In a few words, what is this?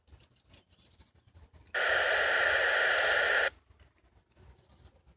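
train horn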